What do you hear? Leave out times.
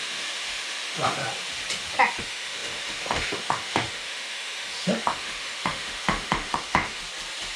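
Minced meat sizzling in a frying pan as it is browned, while a wooden spatula chops and breaks it up, knocking and scraping against the pan in irregular clicks.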